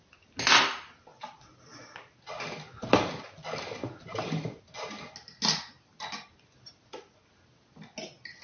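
Irregular clinks and crisp rustles as sailcloth is handled and positioned under a sewing machine's presser foot, with a sharp metallic clink about half a second in and another about five and a half seconds in.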